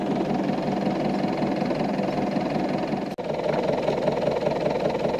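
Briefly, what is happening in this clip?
Zetor tractor's diesel engine running steadily under load while it pulls a trailer stuck in mud out by a chain.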